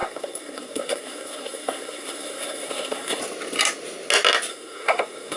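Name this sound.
screwdriver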